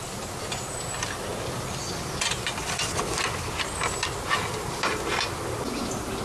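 A run of about a dozen sharp, light clicks and clinks over about three seconds: plates and small utensils being handled and set down on a plastic coolbox lid. Faint, high bird chirps can be heard as well.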